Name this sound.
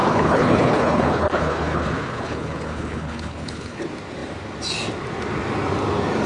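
ambient noise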